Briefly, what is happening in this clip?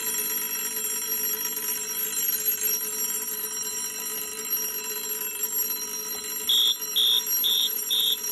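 Old-fashioned electric vibrating doorbell ringing continuously, its metal hammer rapidly striking a metal gong.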